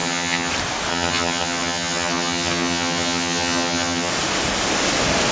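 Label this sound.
ocean surf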